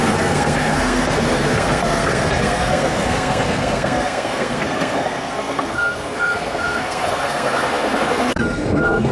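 Heavy earthmoving machinery, a bulldozer and dump trucks, running steadily under load. From about five and a half seconds in, a reversing alarm beeps at an even pace of roughly two beeps a second.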